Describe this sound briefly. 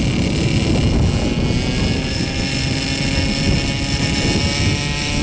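Gasoline two-stroke engine of a JR Ergo radio-controlled helicopter, fitted with a B&H Hanson exhaust, running as the rotor spools up on the ground.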